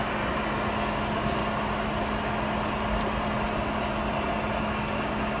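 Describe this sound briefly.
Steady cabin noise inside a Boeing 717-200 airliner taxiing before takeoff: the even hum of its two rear-mounted turbofan engines and the cabin air system, with a constant low tone underneath.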